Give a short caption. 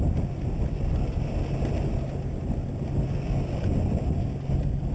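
Wind buffeting the microphone over the steady low hum of a sportfishing boat's engine.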